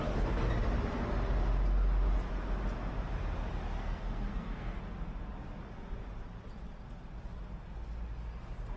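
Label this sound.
car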